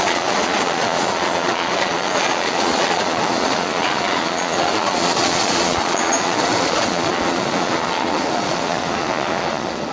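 New York City subway D train running out of an underground station, its wheels clattering over the rails with a couple of brief high squeals about halfway. The noise fades from about two-thirds of the way in as the train recedes down the tunnel, with a short swell near the end.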